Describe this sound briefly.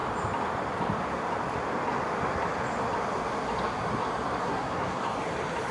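Southern Railway Lord Nelson class steam locomotive 850 running tender-first into the station.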